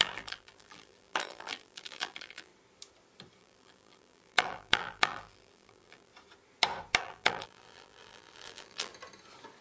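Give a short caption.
Wood chisel being struck into a pine board to chop out the waste between bored holes.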